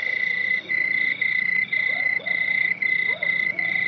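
Night ambience of crickets chirping in even pulses, about two a second, with a few faint frog croaks in the middle.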